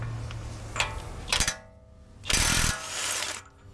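Cordless DeWalt impact wrench breaking loose and spinning off a truck's 35 mm front axle nut. A short, loud burst of hammering comes about two and a half seconds in, then a lighter run.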